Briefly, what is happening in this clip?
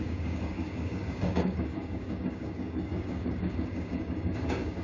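Passenger train running at speed, heard from the rear of the train.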